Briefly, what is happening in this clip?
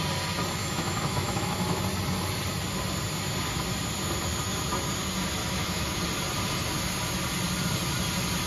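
Oxy-fuel cutting torch hissing steadily while cutting out the old weld inside a roller's end.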